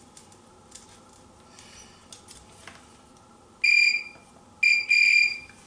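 Meter continuity beeper sounding three times, starting about three and a half seconds in. The first and last beeps are longer, the middle one short. The beeps show that the hair dryer's switch is making contact in its second position.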